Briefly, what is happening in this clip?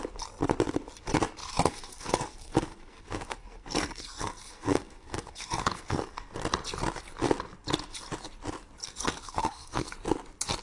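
Clear ice cubes being bitten and chewed close to the microphone.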